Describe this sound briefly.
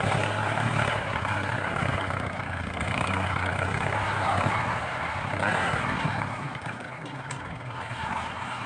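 Ford 6640 tractor's diesel engine running steadily as it pulls a disc harrow across loose sandy fill.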